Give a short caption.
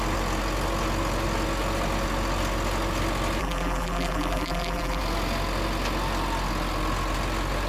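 Komatsu D20P bulldozer's diesel engine running steadily.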